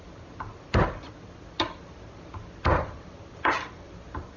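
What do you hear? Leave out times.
Kitchen knife chopping garlic on a cutting board.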